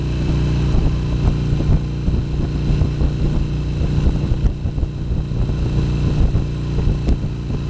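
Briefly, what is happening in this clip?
Harley-Davidson XR1200's air-cooled 1200 cc V-twin running under way, with wind buffeting the microphone.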